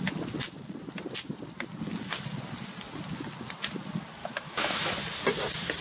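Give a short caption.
Chopped onion sizzling in oil in a frying pan over a fire, stirred with a wooden spoon that scrapes and clicks against the pan.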